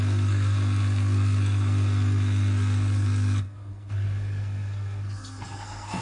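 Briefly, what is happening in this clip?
Siemens EQ.9 s300 fully automatic coffee machine working through a latte macchiato.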